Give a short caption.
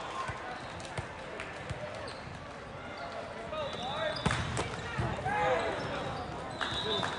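Indoor volleyball play: volleyballs being struck and bouncing in scattered sharp knocks, with short high sneaker squeaks on the court floor and players' shouts and chatter throughout.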